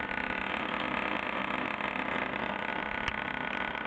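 Energy Beauty Bar electric facial massager, its 10,000 rpm internal motor running while the aluminium bar lies on a tabletop, giving a steady buzz. Two sharp taps come, one just after the start and one about three seconds in.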